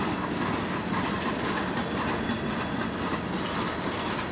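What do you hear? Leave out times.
Freight cars of a mixed freight train rolling steadily past: boxcars, covered hoppers and a loaded centerbeam lumber car. Their wheels make a continuous rumble with a constant run of clicking and clacking over the rail joints.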